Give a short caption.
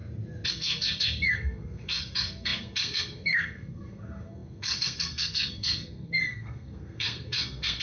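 Male sirtu songbird singing in rapid-fire bursts: about five phrases of quick repeated sharp notes, each ending in a falling slur, with short pauses between them. A steady low hum sits underneath.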